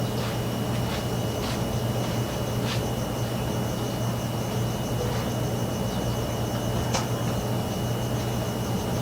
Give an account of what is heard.
Sneakers onDirt Path:Driveway
Sneakers walking on hard packed dirt. Different speeds. As well as shuffling and sckufling sounds. Some minor background noise